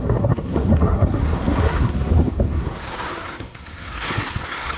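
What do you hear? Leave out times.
Strong wind buffeting the microphone of a camera carried by a moving skier.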